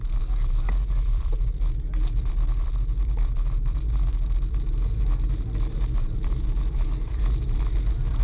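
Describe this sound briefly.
Wind buffeting the microphone of a camera mounted on a moving bicycle: a steady, heavy low rumble.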